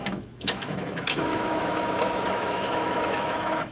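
Epson XP-4200 inkjet printer printing the print-head alignment pattern. A few sharp clicks from the mechanism are followed by a steady whir with a faint high whine from the paper feed and print head, which stops shortly before the end.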